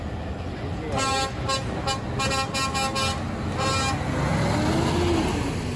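A truck air horn sounds a quick run of short toots for about three seconds, then a diesel lorry engine rumbles louder as the truck drives close by, loudest about five seconds in.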